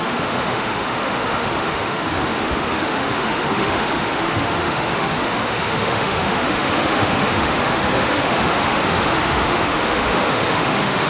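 Steady rush of fast-flowing river water: the Aare racing through a narrow rock gorge.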